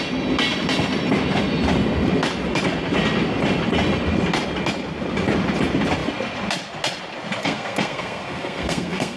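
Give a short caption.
Stadler Flirt electric multiple unit rolling through the station, its wheels clicking rapidly and unevenly over rail joints and points.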